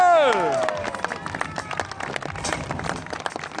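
A long, drawn-out shouted "wow" over the PA at the start, followed by scattered clapping from the crowd.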